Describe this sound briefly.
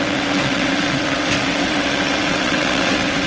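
Caterpillar backhoe loader's diesel engine running at a steady speed with a constant hum while the backhoe digs.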